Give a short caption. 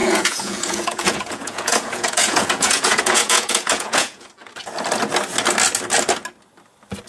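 Plastic housing panels of a Canon MP470 inkjet printer being worked loose by hand.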